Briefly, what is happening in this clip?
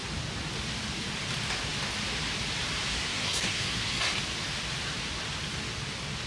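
Steady hiss with a few short, sharp clicks.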